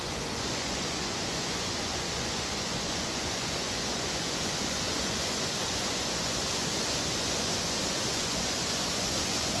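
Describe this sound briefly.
A forest waterfall with three drops, pouring over rock into a plunge pool.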